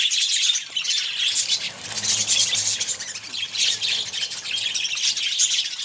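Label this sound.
budgerigar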